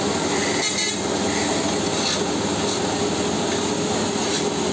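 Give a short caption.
Asphalt paver's diesel engine running steadily, a loud even drone, with short scrapes from rakes and a shovel working the hot asphalt mix at intervals.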